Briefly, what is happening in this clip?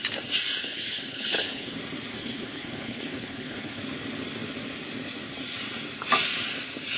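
Vinegar and red wine boiling down in a hot pan, sizzling and hissing steadily as it reduces to a glaze.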